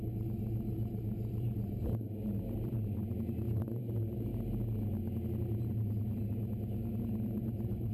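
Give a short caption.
1995 Ford Mustang GT's 5.0-litre V8 idling through a Flowmaster cat-back exhaust with stock mid-pipe and manifolds, heard right at the tailpipe. The idle is steady.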